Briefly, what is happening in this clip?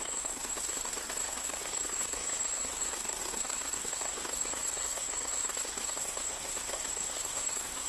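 Steady, unchanging hiss with a constant high-pitched tone on top, the static of an analog 1.2 GHz FPV video link's audio channel.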